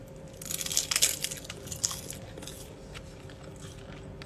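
Crunching of a thin, crisp fried sheet being bitten and chewed: a run of crackly crunches for about a second and a half near the start, then only faint chewing ticks.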